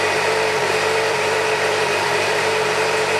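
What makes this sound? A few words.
motorcycle engine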